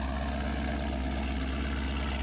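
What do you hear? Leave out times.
Cold start of a 2018 Camaro SS's 6.2-litre LT1 V8 through Texas Speed 1-7/8 in long-tube headers and an MBRP axle-back.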